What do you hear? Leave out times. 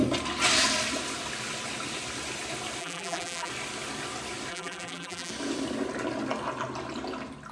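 Commercial toilet flushing: a click.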